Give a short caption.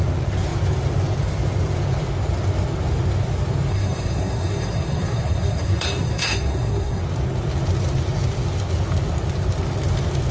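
A steady low rumble of tortilla wraps heating in a frying pan on a lit gas hob.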